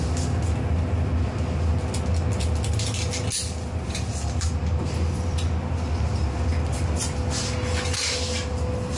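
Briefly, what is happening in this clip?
Scattered sharp clicks and light scrapes from hand work with a snap-off utility knife and the peeled backing of a double-sided-tape velcro strip on a window frame, bunched early on, with a louder single click later.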